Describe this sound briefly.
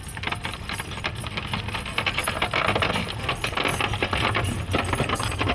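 Camel cart going past.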